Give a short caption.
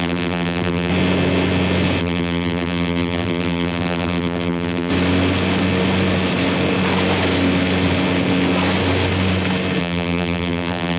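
Motorboat engine running steadily underway, a constant low hum, with water rushing and churning in the boat's wake.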